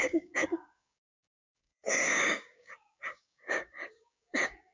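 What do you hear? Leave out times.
A woman crying: short sobbing breaths and sniffles.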